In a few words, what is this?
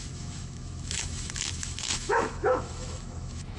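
dog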